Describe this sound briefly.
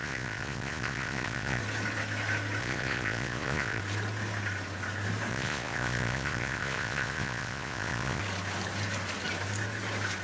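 Open safari game-drive vehicle's engine running steadily at low speed as it crawls down a rough, rocky dirt track, with a few light clicks and rattles.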